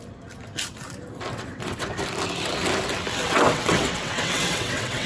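Lay's crisp packets crinkling and rustling as they are torn open by hand, with one sharp, loud rip about three seconds in.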